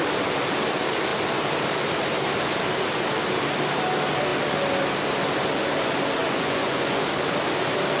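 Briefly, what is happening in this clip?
Steady rush of white water from a small stream cascading over boulders.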